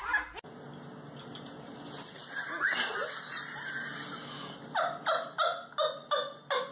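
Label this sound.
laughter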